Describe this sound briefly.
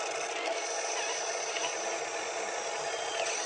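Small electric gear motors of a radio-controlled toy excavator whirring steadily as the boom and bucket work into a sand pile.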